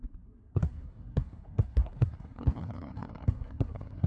Fireworks: July 4th 2012, Eleanor Tinsley Park, Houston Texas - Fireworks: July 4th 2012 @ Eleanor Tinsley
Excerpt from Houston's Fourth of July spectacle. Recorded from a very sparsely populated vantage point. Bombs bursting in air, etc. Pretty much just us hooting and hollering, helicopters, distant soundsystem blaring top 40 tunez.
Church Audio CA-14 omnis mounted to glasses > Tascam DR100 MK-2
TX, USA, 4 July 2012